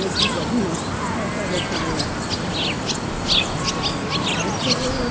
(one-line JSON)
{"title": "sheep crickets birds seagull ppl", "latitude": "44.43", "longitude": "15.06", "altitude": "-1", "timezone": "Europe/Berlin"}